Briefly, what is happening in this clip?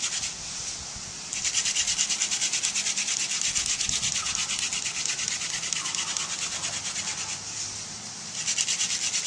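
Hand drill friction fire: a garden dill stalk spindle, tipped with a wooden plug, spun back and forth in the notch of a balsam fir hearth board, giving a steady high rasping of wood grinding on wood.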